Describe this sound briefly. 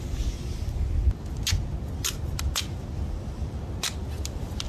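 Duct tape being handled and applied over a headlight.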